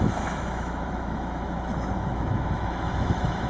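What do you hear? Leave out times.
Small wooden fishing boat's inboard engine idling steadily as the boat comes off the slipway.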